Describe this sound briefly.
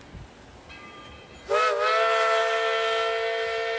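ET&WNC No. 12, a 4-6-0 steam locomotive, blowing its chime whistle.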